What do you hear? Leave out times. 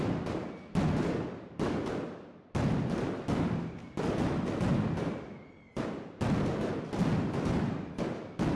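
Mascletà.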